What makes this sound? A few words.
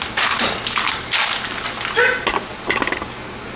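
camera handling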